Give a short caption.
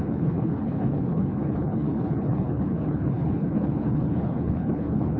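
Steady low rumbling drone, even throughout, with no distinct tones or separate events.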